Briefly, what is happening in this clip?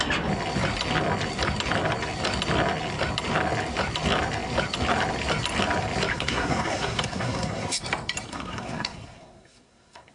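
Antique hand-cranked post drill boring a hole in a mild-steel hinge: its gears and feed ratchet run with a steady fast clicking as the crank turns.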